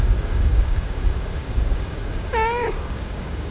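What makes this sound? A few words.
cat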